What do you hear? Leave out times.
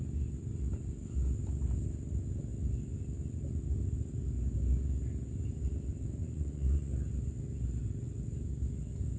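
Steady high-pitched insect drone over a heavy low rumble of outdoor noise.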